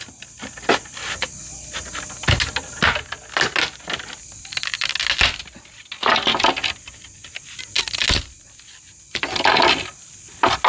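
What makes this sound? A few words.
knocks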